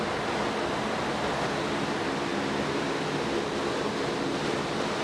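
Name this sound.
hovercraft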